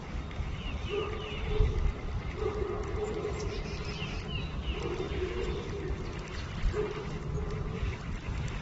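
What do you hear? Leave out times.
Lakeshore wildlife.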